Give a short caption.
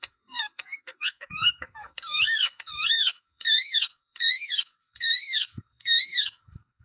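Rose-ringed parakeet calling: a few short chirps and clicks.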